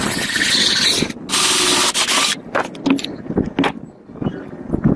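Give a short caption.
Hole saw on a power drill cutting holes in a steel blank under a water spray: harsh hissing in several bursts that start and stop abruptly.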